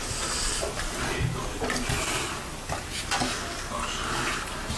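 Young puppies shifting about on a wooden floor: scattered light clicks of claws and soft scuffles, a few at a time.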